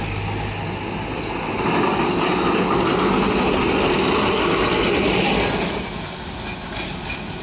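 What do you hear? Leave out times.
Vintage Milan Class 1500 tram running on street track.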